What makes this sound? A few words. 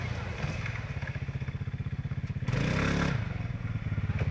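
ATV engine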